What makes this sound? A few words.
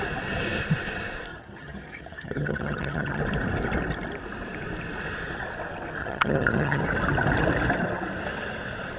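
underwater water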